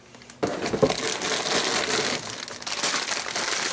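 Clear plastic bags of LEGO pieces crinkling and rustling as they are handled and set down, starting about half a second in.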